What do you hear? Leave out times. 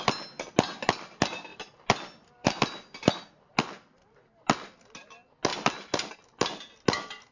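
Rapid, overlapping revolver shots from two shooters firing side by side, with hits ringing on steel knock-down targets.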